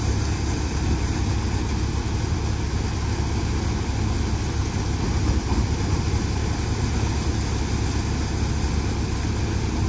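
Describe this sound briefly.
Tractor engine running steadily, driving a stationary thresher that is threshing dry chickpea plants. The result is one loud, even machine drone with no let-up.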